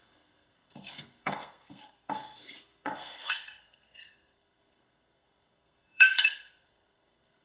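A metal cooking pot set down on a wooden counter, and a wooden spatula knocking and scraping inside it. Later, a metal spoon clinks twice against a small glass of saffron water.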